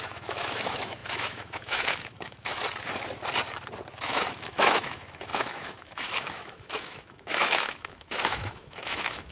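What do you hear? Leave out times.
Footsteps crunching through dry fallen leaves, a crackling crunch with each step at a steady walking pace.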